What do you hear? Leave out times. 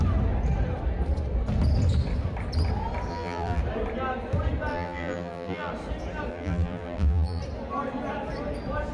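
Basketball bouncing on a hardwood gym floor during play, with short squeaks of players' shoes on the court and spectators talking, echoing in a large gym.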